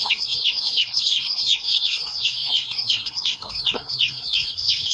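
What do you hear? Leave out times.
A brood of young chicks peeping continuously.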